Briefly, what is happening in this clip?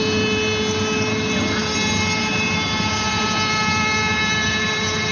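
CNC machine's spindle motor running with a steady whine and several higher overtones over a mechanical hum.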